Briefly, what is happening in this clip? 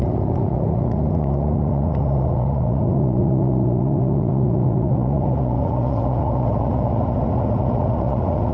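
IMCA Stock Car's V8 engine running hard at racing speed, heard from inside the cockpit.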